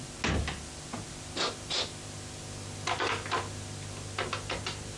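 A telephone being handled: clicks and knocks of the handset and set, with one heavier thump about half a second in, a few separate clicks, and a quick run of small clicks near the end.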